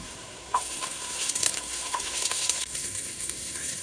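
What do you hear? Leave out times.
Food sizzling and crackling in a frying pan.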